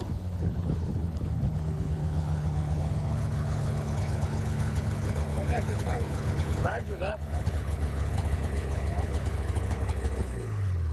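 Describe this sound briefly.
Taiga Varyag 550 V snowmobile's engine running, heard from the seat.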